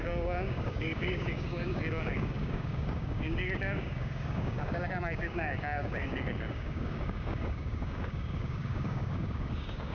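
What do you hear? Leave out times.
Motorcycle engine running steadily while riding in traffic, heard from the rider's position with a constant low drone under road and wind noise. A voice comes through a few times.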